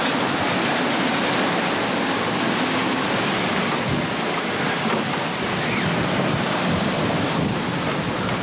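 Strong wind buffeting the microphone over the steady rush of waves and spray along a sailing ship's hull, heeled and under way in heavy weather.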